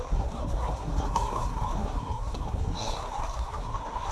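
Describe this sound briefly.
Wind buffeting the microphone in uneven gusts, over small waves lapping and gurgling against a rocky shore.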